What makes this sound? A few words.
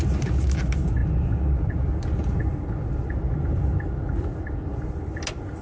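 car interior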